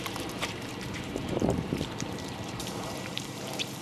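Water spraying and splashing from splash-pad fountain jets, a steady hiss mixed with wind buffeting the microphone. A brief low bump about one and a half seconds in.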